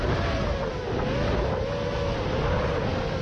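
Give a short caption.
Wizard FPV quadcopter's motors whining, heard from its onboard camera with wind rushing over the microphone; the pitch wavers up and down with the throttle.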